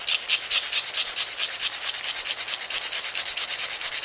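A cinnamon stick being grated on a microplane zester: quick, even rasping strokes, about six a second.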